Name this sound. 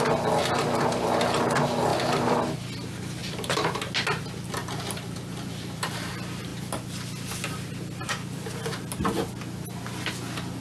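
sewing machine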